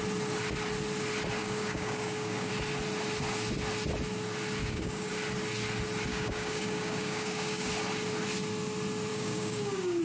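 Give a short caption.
PHS Airstream Whisper electric hand dryer running.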